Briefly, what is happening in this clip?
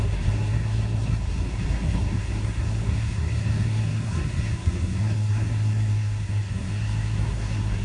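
454 big-block Chevy V8 running steadily at idle through Full Boar FB2540 chambered mufflers, a Flowmaster 40 copy.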